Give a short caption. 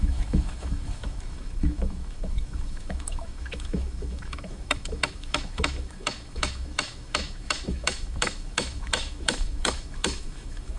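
A knife blade chopping into a soft, rotten wood stump.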